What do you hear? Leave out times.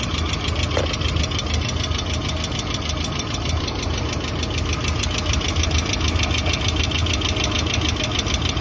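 Kia DOHC engine idling steadily with its oil filler cap off, a rapid, even ticking from the valvetrain carried over the low hum; the engine is sludged inside.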